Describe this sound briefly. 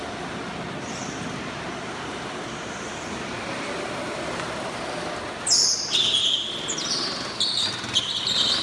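Go-karts running laps on an indoor track, a continuous engine drone.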